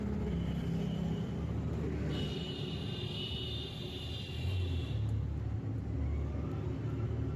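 A motor vehicle engine running close by, a steady low rumble. About two seconds in, a high, steady tone sounds for about three seconds.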